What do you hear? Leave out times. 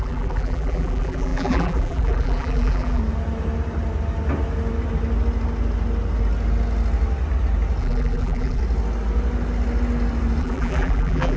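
Kobelco SK250 hydraulic excavator's diesel engine running under load with a steady hydraulic whine as it swings, digs into the earth and swings back to the truck.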